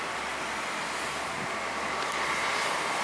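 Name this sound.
traffic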